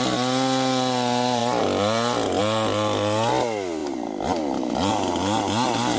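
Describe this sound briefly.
Stihl chainsaw cutting into a large sengon (albizia) trunk.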